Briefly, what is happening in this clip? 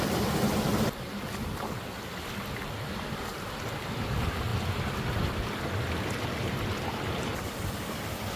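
Small waterfalls on a rocky stream pouring into a pool: a steady rush of falling water.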